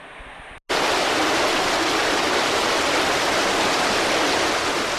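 Rushing white water: after a brief cut to silence just under a second in, a loud, steady, even roar of fast water.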